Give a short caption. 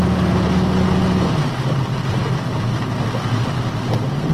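Box truck driving at about 35 mph on a rain-soaked road, heard from inside the cab: steady engine and road drone under a hiss of rain and tyre spray.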